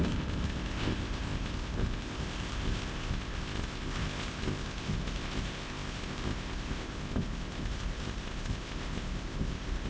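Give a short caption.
Heavy thunderstorm rain pelting a moving car's windshield and roof, with wet-road tyre noise, heard from inside the car as a dense, steady hiss.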